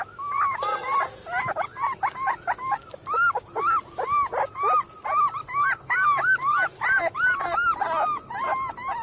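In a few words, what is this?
puppy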